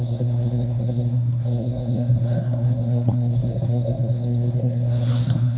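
S Pen scribbling on the Samsung Galaxy Tab S8's screen: a scratchy, paper-like writing sound in quick strokes with brief pauses, stopping shortly before the end. A steady low hum sits underneath.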